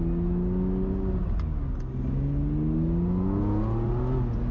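Ferrari 575M's V12 with a Tubi exhaust and partial straight pipes, heard from inside the cabin while accelerating hard. The engine note climbs, drops at a gear change about a second in, climbs again through the next gear, and falls away near the end.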